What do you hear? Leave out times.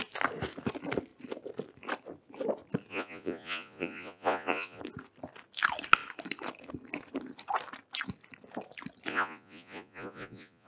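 Close-miked eating of a sesame-seed-bun burger.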